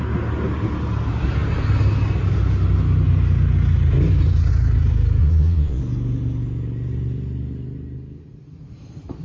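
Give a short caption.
Electric trains running over station trackwork.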